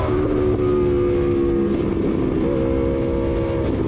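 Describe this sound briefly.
Motorcycle engine running at road speed, its pitch slowly rising and falling as the throttle is opened and eased, over a steady rush of wind and road noise.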